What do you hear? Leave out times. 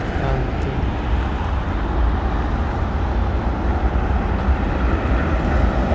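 Steady city traffic noise: cars running along a street, an even wash of sound with a strong low rumble throughout.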